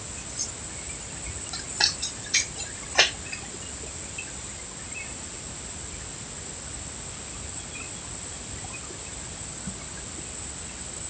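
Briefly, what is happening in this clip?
Steady high-pitched insect chirring, unbroken throughout.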